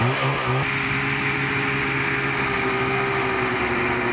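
Snowmobile engines revving up over the first second, then running at a steady pitch.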